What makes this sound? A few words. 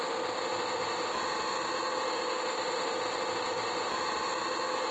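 drill press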